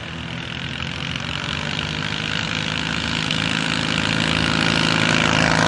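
Engine and propeller of a Hummel UltraCruiser all-metal ultralight flying low past, growing steadily louder as it approaches.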